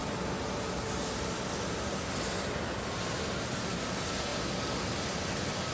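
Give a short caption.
Factory floor in heavy activity.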